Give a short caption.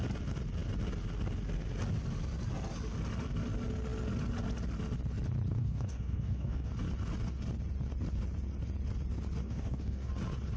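A motor vehicle on the move: its engine runs steadily under a heavy low rumble of road and wind noise, with no change in pace.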